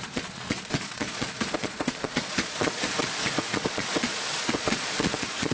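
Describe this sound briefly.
Aerial fireworks.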